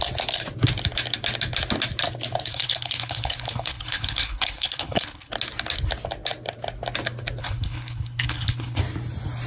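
Fast tapping and clicking on a blue PlayStation-style game controller's buttons and plastic shell: rapid sharp clicks, several a second, thinning out over the last few seconds.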